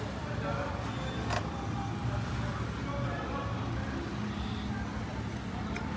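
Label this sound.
background noise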